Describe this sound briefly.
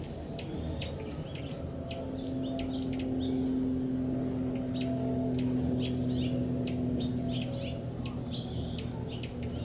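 Hummingbirds calling around a cluster of feeders.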